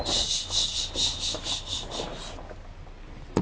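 Insect chirping: a run of about nine high pulses, about four a second, lasting a little over two seconds. A single sharp click follows near the end.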